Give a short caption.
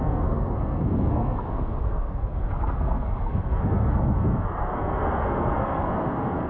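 Ocean surf washing onto a beach.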